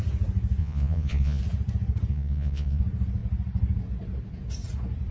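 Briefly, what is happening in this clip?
A motor running steadily with a low rumble, with scattered light clicks and taps over it.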